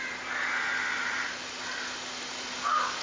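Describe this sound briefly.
Hot oil sizzling and bubbling in a pan as rice-flour murukku dough is pressed into it for deep-frying.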